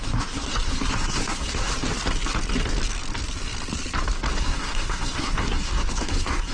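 Privateer 161 enduro mountain bike riding down a damp, rough trail: tyres running over dirt and rocks with a constant low rumble, and the chain and frame giving off many irregular sharp knocks and rattles.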